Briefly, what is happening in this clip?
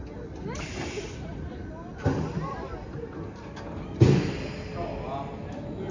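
Vekoma steel roller coaster trains running on the track.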